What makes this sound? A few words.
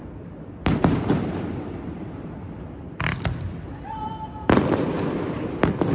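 fireworks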